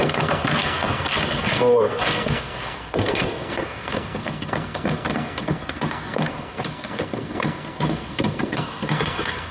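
Hand ratchet clicking in short, irregular runs, with light knocks of tool on metal and plastic, as the screws holding a car door speaker are undone. A single counted word is spoken about one and a half seconds in.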